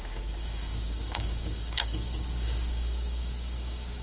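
Steady low wind rumble on the microphone, with two sharp clicks about a second and a half and two seconds in, the second the louder.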